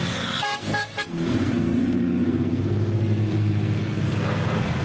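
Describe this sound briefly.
Toyota Tacoma X-Runner pickups with 4.0-litre V6 engines driving past one after another, the engine note rising in pitch as each truck pulls away at low speed.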